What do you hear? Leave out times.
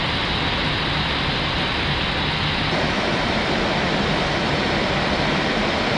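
Steady rushing noise of an airliner in flight, heard on the flight deck: airflow and engine hiss with no distinct tones.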